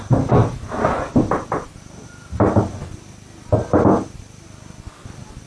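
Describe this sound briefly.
Black vinyl motorcycle seat cover being pulled and stretched over the seat, rubbing and squeaking against the foam and its plastic wrapping in four short bursts.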